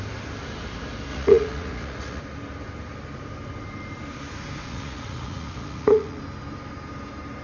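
ATM touchscreen key-press beeps: two short beeps about four and a half seconds apart as on-screen buttons are pressed, over a steady low hum.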